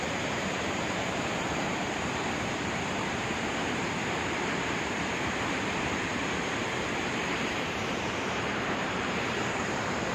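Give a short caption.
Dudhsagar Falls in heavy flow: a steady rush of falling water.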